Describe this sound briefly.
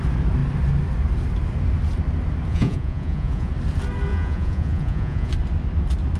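Steady rumble of passing road traffic and motorbikes, with scattered sharp knocks of a cleaver chopping roast pork belly on a wooden chopping block.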